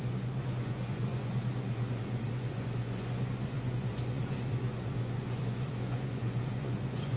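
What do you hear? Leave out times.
A steady low hum runs throughout, with an occasional knock.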